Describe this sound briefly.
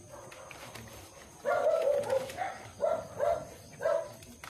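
An animal calling.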